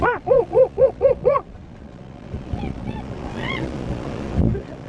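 Surf washing against rocks, with wind buffeting the microphone. About a quarter second in comes a quick run of six short, loud pitched calls, about four a second, each rising and falling. A few fainter, higher calls follow three to four seconds in.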